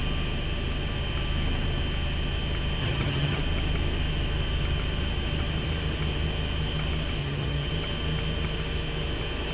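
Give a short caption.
Bell 429 twin-turbine helicopter heard from inside its cockpit on approach to land.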